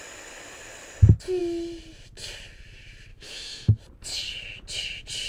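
A person making breathy hissing and puffing sounds with the mouth in a run of short bursts, about half a second each, through the second half. A few dull thumps from handling, and one brief low hum about 1.5 s in.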